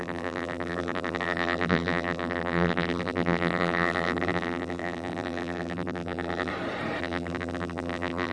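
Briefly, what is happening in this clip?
Steady drone of ship engines from the passing LPG tanker and the tug beside it.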